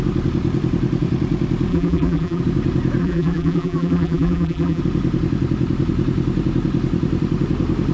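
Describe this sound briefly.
Sport motorcycle engine idling steadily with a fast, even pulse while stopped.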